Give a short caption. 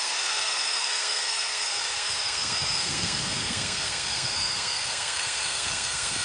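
Skil circular saw cutting across a rough-sawn lumber board: a steady motor whine over the noise of the blade in the wood.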